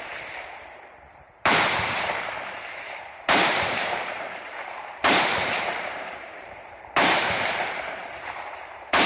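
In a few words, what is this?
rifle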